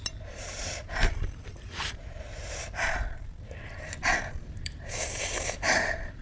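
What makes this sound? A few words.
breathing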